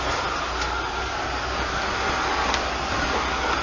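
Handheld craft dryer running steadily as it blows over freshly sprayed ink on paper to dry it: a not super loud, even whir with a faint high whine.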